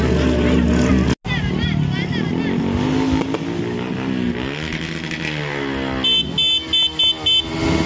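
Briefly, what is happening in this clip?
Motorcycle engines revving up and down over and over, with people's voices.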